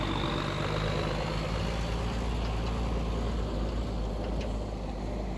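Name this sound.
truck engine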